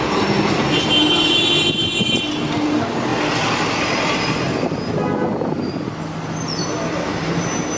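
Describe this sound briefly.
A vehicle running.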